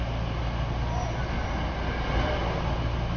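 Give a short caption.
Running noise of a Hankyu Kyoto Line electric commuter train heard from inside the carriage: a steady rumble of wheels on rails.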